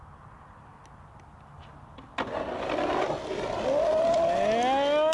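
Skateboard snapping onto a metal highway guardrail with a sharp crack, then its trucks grinding along the rail in a scraping noise that grows louder, with a rising pitched whine over the last two seconds.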